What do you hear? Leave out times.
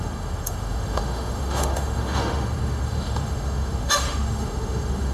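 Diesel construction machinery (an excavator and dump trucks) running with a steady low rumble.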